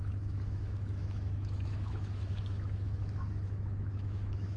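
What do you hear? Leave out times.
Sea water lapping and washing against the rocks of a breakwater, over a steady low hum.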